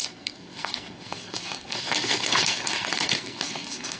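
Plastic snack bag of pistachios crinkling as it is handled: irregular crackles, thicker in the second half.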